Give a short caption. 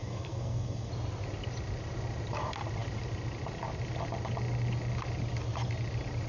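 Handling noise inside a fabric hunting blind.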